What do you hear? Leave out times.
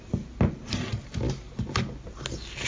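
Orange slime mixed with clay chunks and foam beads being poked, squeezed and stretched by hand, giving a run of crackling pops and sticky clicks.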